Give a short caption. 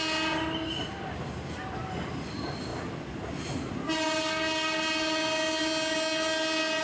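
KRL commuter electric train horn.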